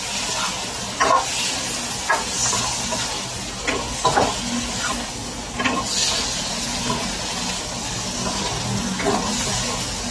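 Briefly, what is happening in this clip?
Shrimp frying in a nonstick wok while being stirred.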